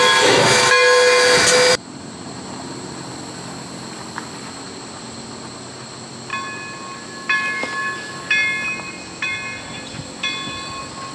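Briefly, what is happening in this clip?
Pere Marquette 1225, a 2-8-4 Berkshire steam locomotive, passing close at speed.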